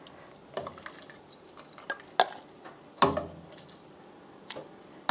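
A ladle scooping navy beans and broth from a pot and pouring them into a ceramic mug, with a few short knocks of the ladle against the pot and mug, the loudest about two and a half seconds in and again near the end.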